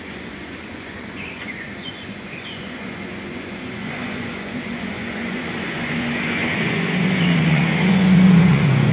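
Outdoor background noise with a low motor hum that swells to its loudest about eight seconds in and then eases off a little, like a motor passing by.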